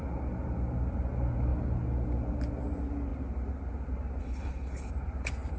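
Car idling: a steady low rumble heard inside the cabin, with one sharp click about five and a half seconds in.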